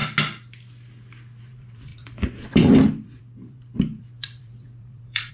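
Metal knife and fork clinking, scraping and knocking against a ceramic plate in a few short strokes, the loudest about two and a half seconds in, over a steady low hum.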